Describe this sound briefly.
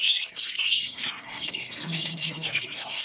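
A group of budgerigars chattering and chirping without a break, many birds twittering at once.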